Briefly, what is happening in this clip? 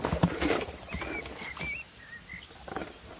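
Short bird chirps, a few quick rising-and-falling notes at a time, over irregular rustles and knocks from a spinning rod and reel being handled while a hooked fish is played.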